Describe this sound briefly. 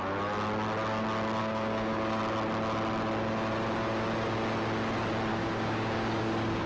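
Weight-shift microlight trike's engine and pusher propeller throttling up to full power for the take-off roll.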